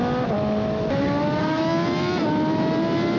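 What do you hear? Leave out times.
BMW S1000RR inline-four sport bike accelerating hard through the gears, its engine note climbing and dropping back at each of several upshifts.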